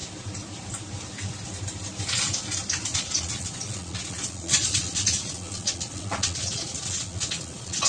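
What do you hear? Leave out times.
Pork cheek sizzling and crackling as it fries in a pan on a gas stove.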